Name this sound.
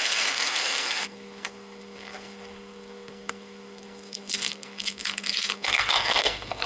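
paper tape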